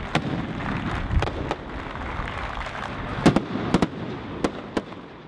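Fireworks going off overhead: a scattered series of sharp cracks and bangs over a continuous rumble, the loudest cluster past the middle, fading out near the end.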